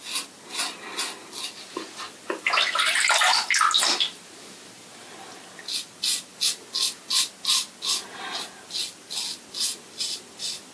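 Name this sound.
safety razor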